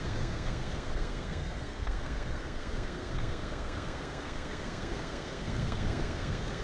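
Fast-flowing mountain stream rushing over rocks and through small rapids, a steady full hiss of water.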